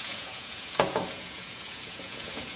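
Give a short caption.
Egg fried rice sizzling in a nonstick pot while a spatula stirs and scrapes through it, with occasional sharp taps of the spatula on the pot.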